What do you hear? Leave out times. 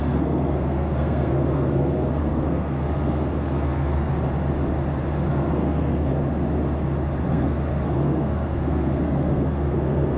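Jet airliner cabin noise at a window seat beside the wing: the steady drone of the jet engines with a constant low hum and the rush of airflow.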